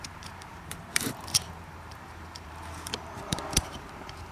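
Light clicks and taps of a cast piston being handled and turned on a wooden workbench, with a wooden pick working at its oil ring, over a steady low hum. The taps are scattered and irregular, a few sharper ones about a second in and again past three seconds.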